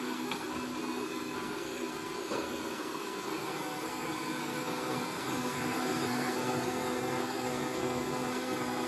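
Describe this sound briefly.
Countertop blender running steadily, puréeing a red pepper hollandaise sauce.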